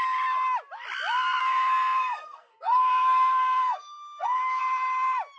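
A person screaming over and over: about four long, high screams, each held at one steady pitch for roughly a second, with short gaps for breath between them.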